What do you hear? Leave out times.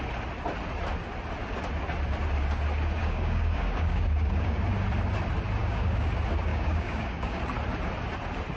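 Steady rain hiss.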